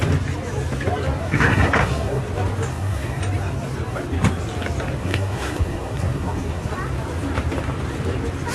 maeché de saint paul traveling sonore
vendredi aprés midi dans le marché de saint paul de la réunion
St Paul, Reunion, July 2010